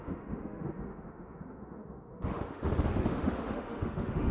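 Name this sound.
boom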